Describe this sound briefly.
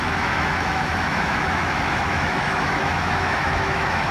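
Steady rumble of distant road traffic and engines with a low hum, growing slightly louder.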